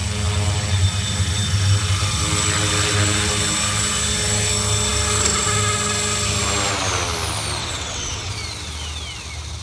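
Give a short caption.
Align T-REX 450 Pro electric RC helicopter flying, its motor and rotor giving a steady whine that grows louder as it comes closer.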